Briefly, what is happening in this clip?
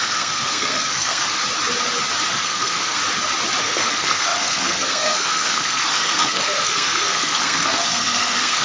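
Steady rain falling during a typhoon, an even hiss with no let-up.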